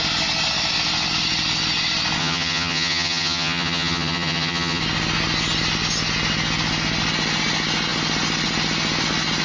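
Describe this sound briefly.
Large circular saw bench, belt-driven by a stationary engine, running steadily while its blade rips a waru log lengthwise.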